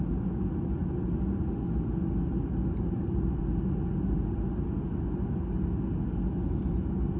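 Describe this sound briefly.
Cabin noise of a Boeing 737-800 taxiing, heard from a window seat over the wing: the steady low rumble of its CFM56-7B engines at idle and the airframe rolling.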